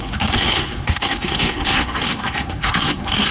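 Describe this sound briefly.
Roasted mung beans crackling and rattling under a can rolled over them on a metal baking sheet, a dense run of sharp, irregular clicks as the husks crack loose.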